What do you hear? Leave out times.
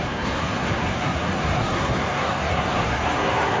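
A museum train of coaches rolling past with steady rail noise.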